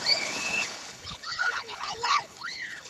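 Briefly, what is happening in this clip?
Children shouting and squealing while playing in the sea, with water splashing around them.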